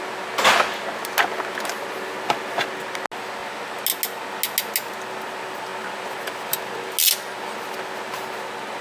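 Hand tools on car wiring: a brief rasp as wire strippers work a red wire, then a ratcheting crimper clicking about five times in quick succession as it crimps a connector onto the wire, and one louder snap about seven seconds in.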